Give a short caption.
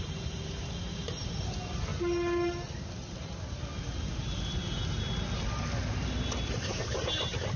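Metal spatula scraping and clattering against a frying pan as onions, green chillies and spices are stirred.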